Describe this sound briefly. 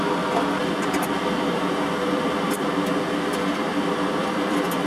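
Workshop tool noise from working steel: sawing, filing and rubbing, cut together from several shots.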